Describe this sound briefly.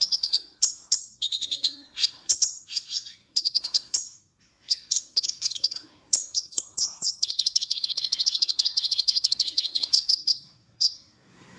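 Crimson sunbird (burung konin) singing.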